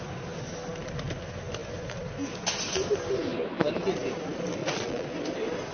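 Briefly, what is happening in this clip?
Supermarket aisle background of indistinct shoppers' voices.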